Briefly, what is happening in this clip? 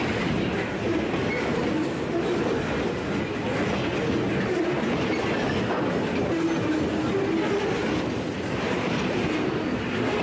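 Freight cars rolling past, centerbeam flatcars loaded with wrapped lumber and boxcars, their steel wheels clattering steadily over the rail joints. The sound holds at an even level throughout.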